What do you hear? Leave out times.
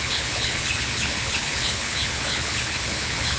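Ducklings peeping: quick runs of short, high chirps in two spells.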